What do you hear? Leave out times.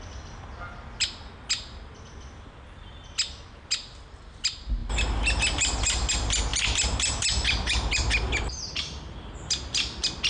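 Great spotted woodpecker chicks begging from the nest hole with sharp, high chirping calls.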